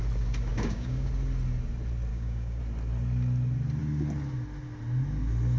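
Jeep Wrangler engines rock crawling at low speed, revving up and down as they work over boulders; the engine sound grows louder near the end as a second Jeep comes close.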